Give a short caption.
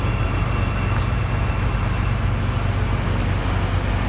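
CTA Red Line elevated train running past on the embankment, a steady rumble of wheels on the rails.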